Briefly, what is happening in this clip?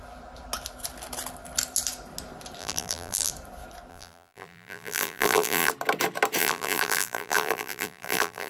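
Hands working small metal hardware (a door hinge, a spring-steel binder clip, a hammer clamped in a vise), giving an irregular string of clicks, clinks and scrapes.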